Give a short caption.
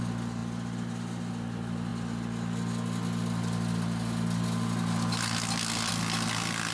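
Wood chipper's engine running steadily at working speed while the chipper shreds green corn stalks and ears into silage.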